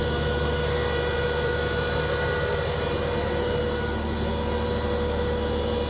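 Steady machinery hum on a squid-jigging boat: a low drone with several held whining tones over it. One higher tone fades out about halfway through.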